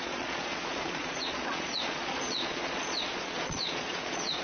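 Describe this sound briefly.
Heavy rain pouring steadily.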